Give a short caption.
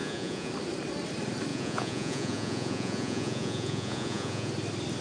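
Steady low background rumble.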